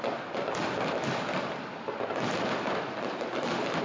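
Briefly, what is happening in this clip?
Fireworks display: aerial shells bursting and crackling one on top of another in a dense, unbroken barrage of sharp pops and bangs, with no let-up.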